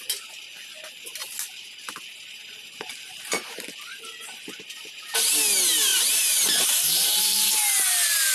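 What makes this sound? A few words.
power tool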